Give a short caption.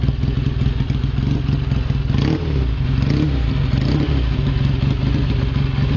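Vintage motorcycle engine running at idle with a fast, even beat.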